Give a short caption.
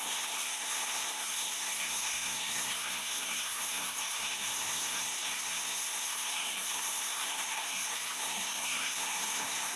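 Sawmill band saw cutting a sengon (albizia) log: a loud, steady hiss of the blade running through the wood.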